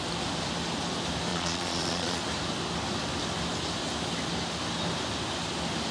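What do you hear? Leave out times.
Steady background hiss with no speech, with a faint low hum through the first part.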